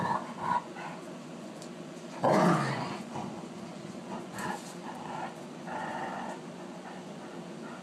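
Play growls from a wolf hybrid and an Alaskan Malamute playing together, in short bursts, the loudest about two and a half seconds in.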